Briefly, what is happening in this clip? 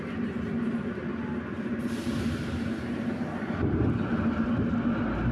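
Inside an 81-714.5M Moscow metro car at a station: the steady hum of the car's running equipment.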